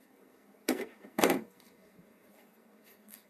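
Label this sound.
spray bottle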